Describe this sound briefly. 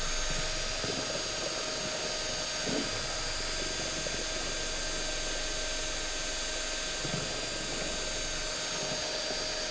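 Cordless drill with a paddle mixer stirring a bucket of paint.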